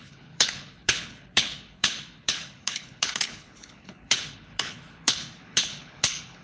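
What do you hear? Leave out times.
Hand hammer striking hot steel on an anvil while an axe head is forged.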